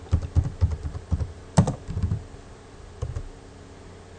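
Computer keyboard typing: irregular keystrokes as numbers are entered into fields, with one sharper keystroke about two seconds in, the presses thinning out in the second half.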